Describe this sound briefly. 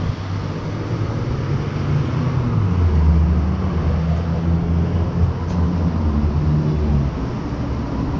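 Street traffic: a motor vehicle's engine drones past on the road beside the footpath.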